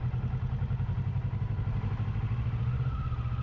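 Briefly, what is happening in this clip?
Motorcycle engine heard from the moving bike at town speed.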